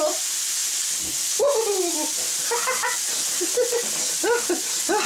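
Beef chunks sizzling in a hot frying pan, flambéed with spirits that are burning off in small flames, a steady hiss. Over it a man makes wordless, pitch-gliding vocal sounds a few times.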